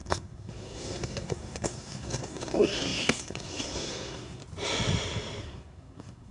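Rustling and handling noise in two louder stretches, with scattered sharp clicks.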